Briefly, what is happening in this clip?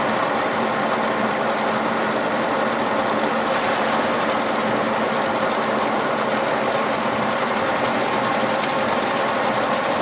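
WMW DLZ 450x2000 center lathe running free with an empty chuck, its headstock gearbox giving a steady hum and multi-tone gear whine.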